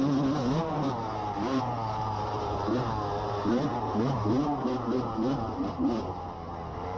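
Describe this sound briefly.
Off-road dirt bike engine heard from the rider's helmet, revving up and down again and again as the rider works the throttle and shifts through the gears at race pace. Frequent short knocks and clatter run through it.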